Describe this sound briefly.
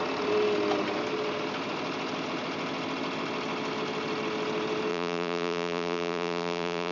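Older John Deere tractor's engine running steadily as it pulls a corn planter past.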